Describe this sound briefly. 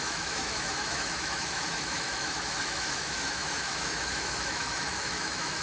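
Horizontal band sawmill running with its blade cutting through a log: a steady hiss of sawing with a faint high whine that holds even throughout.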